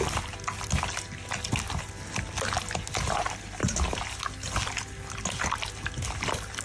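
Gloved hand kneading chicken pieces in a wet chilli marinade in a stainless steel bowl: irregular squelches, with small clicks and crinkles of the plastic glove against meat and bowl.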